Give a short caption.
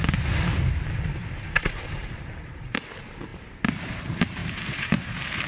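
Aerial firework shells bursting in a professional display.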